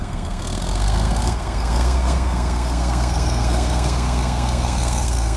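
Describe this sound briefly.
Heavy engines of a car crusher and a wheel loader running and revving up and down, with a high whine that rises and falls several times and occasional clanks.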